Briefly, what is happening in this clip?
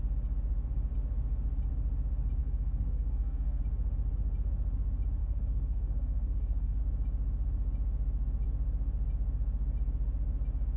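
MAN TGX 470 truck's inline-six diesel idling, heard from inside the cab as a steady low rumble while stopped.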